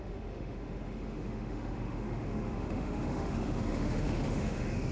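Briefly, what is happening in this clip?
Class 43 HST power car leading the Midland Pullman in: a diesel rumble with rail noise that builds steadily as the train approaches.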